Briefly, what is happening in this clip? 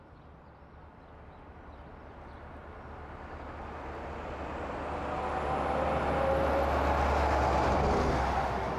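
Truck engine heard in two passages.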